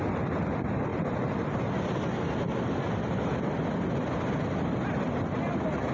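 Semeru lahar flood: a fast torrent of muddy volcanic debris flow rushing down the river channel, a loud, steady rushing noise with no breaks.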